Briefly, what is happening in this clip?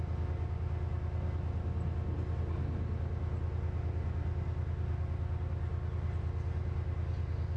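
Diesel train engine idling: a steady low drone with a constant hum above it.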